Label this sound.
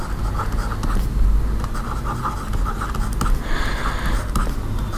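stylus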